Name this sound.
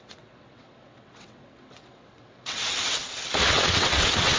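frying food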